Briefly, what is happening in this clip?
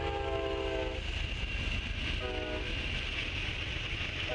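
Amtrak Auto Train with GE Genesis diesel locomotives passing at speed.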